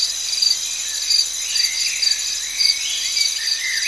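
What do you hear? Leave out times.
Outdoor nature ambience: insects chirping in a steady, even pulse, with birds giving short chirps now and then.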